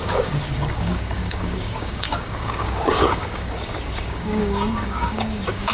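People eating with their hands: chewing and lip smacks with a few sharp clicks, and twice a short, low wavering hum.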